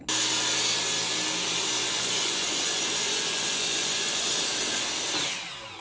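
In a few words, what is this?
miter saw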